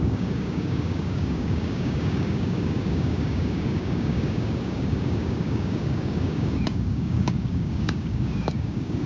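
Steady wind and surf noise on a seashore, with wind rumbling on the microphone. Near the end comes a run of five or six sharp taps, evenly spaced a little over half a second apart.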